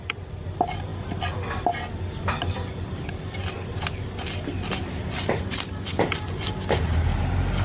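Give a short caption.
A cleaver blade scraping the scales off a whole fish on a wooden chopping board.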